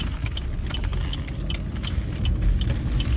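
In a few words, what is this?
car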